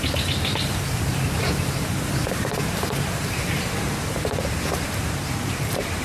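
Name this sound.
knife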